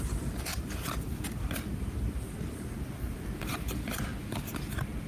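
Hockey trading cards being flipped one by one off a stack held in the hand: a string of faint, sharp card flicks and slides, several coming in quick succession about three and a half seconds in.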